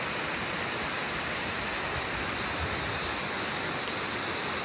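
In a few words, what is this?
waterfall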